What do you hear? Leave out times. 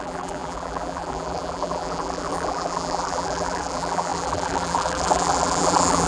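A car driving along the street.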